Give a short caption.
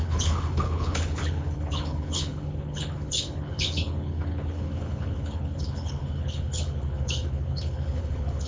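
Small aviary birds, Gouldian finches and rosy Bourke's parrots, chirping: many short, high calls over a steady low hum.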